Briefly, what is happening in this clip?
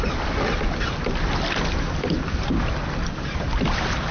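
Small waves slapping against a plastic kayak hull in light chop, a few soft knocks at irregular moments, over the low rumble of wind on the microphone.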